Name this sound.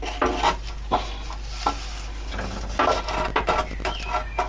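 heater matrix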